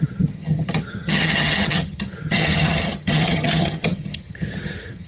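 A plastic three-lobed knob being turned by hand onto a brass T-bolt held in a metal boat sport track. Irregular scraping and clicking of plastic and fingers against the metal rail, in several short bursts.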